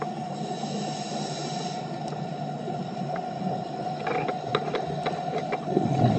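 Scuba diver breathing through a regulator underwater: a hiss of inhalation about a second in, then a rumble of exhaled bubbles near the end, over a steady hum with scattered clicks.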